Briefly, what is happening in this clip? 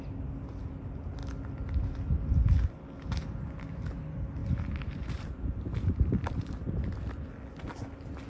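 Footsteps on asphalt with wind rumbling on the microphone and a faint steady hum underneath.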